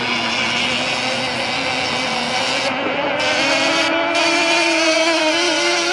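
Two radio-controlled model outboard racing boats running on the water, their small engines making a high, steady buzzing whine that wavers in pitch. Pitch and level rise a little about halfway through as the boats speed up.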